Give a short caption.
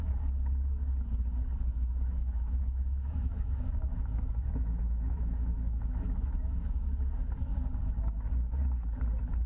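Side-by-side UTV engine running steadily under load, heard from a camera mounted on the machine as it drives along a wet, muddy trail.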